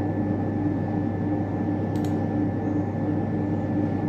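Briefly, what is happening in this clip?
A few faint computer mouse clicks, about four, over a steady low background hum.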